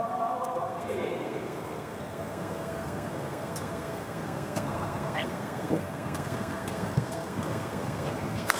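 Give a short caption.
A badminton rally: rackets hit the shuttlecock with a few sharp cracks over steady hall and crowd noise. It ends with players' shouts as the point is won.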